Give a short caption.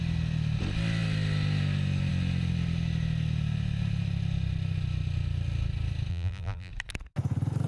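Small motorcycle engine ridden through town, heard from the rider's seat.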